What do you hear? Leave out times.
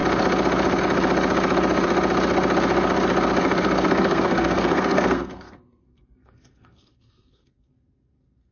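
Bernina electric sewing machine running at speed, sewing a zigzag stitch through strips of paper.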